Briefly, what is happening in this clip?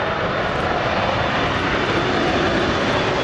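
Boeing 727's three Pratt & Whitney JT8D turbofans at takeoff power on the takeoff roll.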